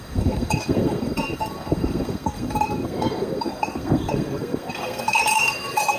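A cowbell on grazing cattle clanking irregularly, loudest about five seconds in, over crunching steps in snow.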